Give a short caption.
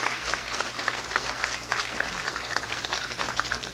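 Large audience applauding.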